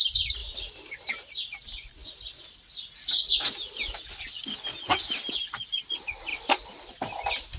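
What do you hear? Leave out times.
White Leghorn hens flapping their wings in short bursts, with steady rapid high chirping in the background.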